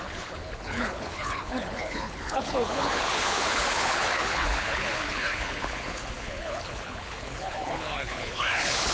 Sound of the waves, At the beach, Tourist
Zoom H6 MS+ Rode NT4
Suao Township, Yilan County, Taiwan